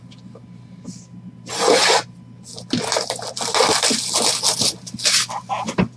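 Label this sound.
shrink wrap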